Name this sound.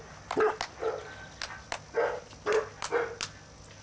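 dog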